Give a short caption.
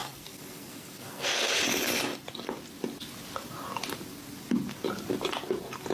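Close handling and eating sounds.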